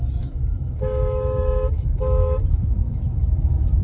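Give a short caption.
Car horn sounding.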